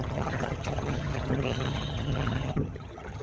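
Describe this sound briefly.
Kayak out on a river with wind rumbling on the microphone and a few light knocks.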